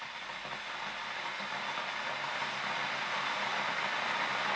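Glass electric kettle heating water, giving a hiss that grows steadily louder. This is the rising pre-boil noise of small steam bubbles forming at the hot base and collapsing in the cooler water above.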